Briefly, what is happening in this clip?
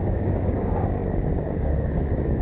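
Suzuki GSX-R sport motorcycle ridden at speed, with heavy wind noise on the microphone over the engine note.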